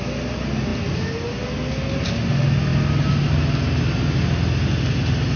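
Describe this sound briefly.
Inside a Neoplan K4016td city bus: the MAN D0826LOH17 diesel idles with a low steady hum while a few sharp clicks and knocks sound.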